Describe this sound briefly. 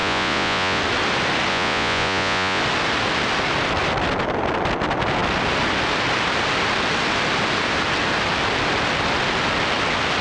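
Steady rush of airflow buffeting the microphone of a camera on a tandem hang glider in flight. The high part of the hiss thins out briefly a few times.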